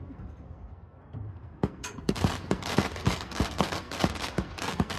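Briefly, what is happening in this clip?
1.4G consumer firework going off at ground level.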